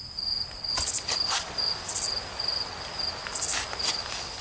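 Night-time insect chorus: a cricket chirping in a steady, evenly pulsed trill, with several short, very high buzzing calls from other insects and one sharp click about a second in.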